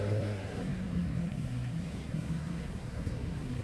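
Street traffic: motor vehicle engines running as they pass close by, one engine loudest in the first second, over the steady rumble of the road.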